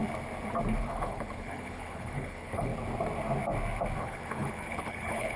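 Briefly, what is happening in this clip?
Dufour 45e sailing yacht under way: a steady rush of water along the hull and wake with wind, broken by a few short knocks on deck.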